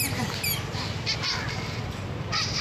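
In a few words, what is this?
animal squeak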